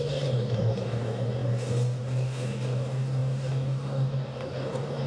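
Propane burner of a Coleman 4-in-1 camp stove running under its griddle top, a steady low hum over a faint hiss, just after being lit.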